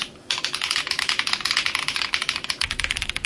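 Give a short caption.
Fast, continuous typing on a Zoom 65 mechanical keyboard with a polycarbonate plate and GMK keycaps, first on lubed Akko Jelly Black linear switches: a high-pitched, clacky stream of keystrokes.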